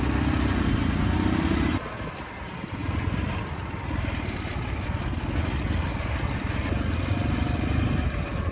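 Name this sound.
motorcycle engine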